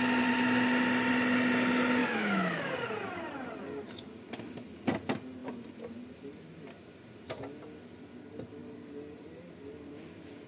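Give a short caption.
Multi-Chef food processor motor running steadily at speed 4 whipping eggs, with a steady whine.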